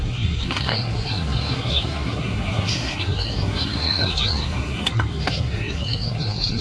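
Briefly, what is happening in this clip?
Wild birds singing: high, wavy chirping phrases repeat over and over.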